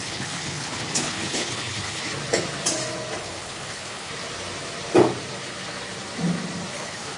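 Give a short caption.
Tomatoes frying in oil in a wok: a steady sizzle.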